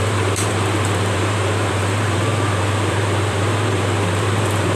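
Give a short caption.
Steady low hum and hiss of a running fan.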